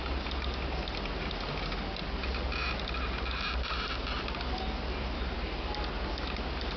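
Light clicks and scraping from a 1:24 scale model Ferrari Testarossa being rolled and turned by hand on a wooden floor, busier for about a second some two and a half seconds in, over a low steady hum.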